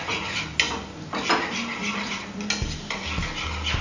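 Wire whisk beating raw eggs with chopped onion and green chilli in a ceramic bowl for an omelette, the metal wires clicking and swishing against the bowl in quick, uneven strokes.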